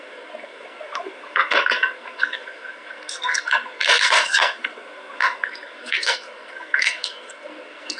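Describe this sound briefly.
Plastic blister pack of a Hot Wheels die-cast car being cracked and torn off its cardboard card.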